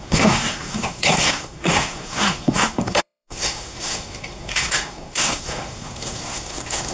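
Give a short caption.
Finely chopped onion, egg and semolina being mixed by hand in a plastic bowl.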